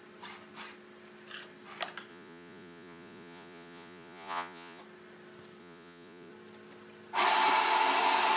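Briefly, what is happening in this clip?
Band saw cutting through a wooden board.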